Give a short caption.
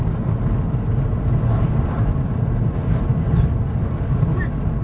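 Car driving at steady road speed, heard from inside the cabin: a steady low rumble of engine and tyre noise.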